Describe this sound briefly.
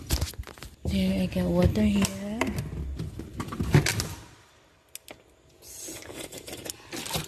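Thuds, knocks and handling noise inside a car, at uneven intervals.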